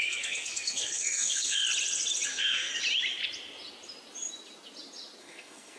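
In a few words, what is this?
birds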